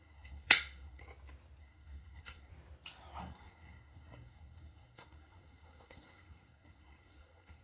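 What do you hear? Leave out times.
Metal fork and spoon clinking and scraping against a plate while eating.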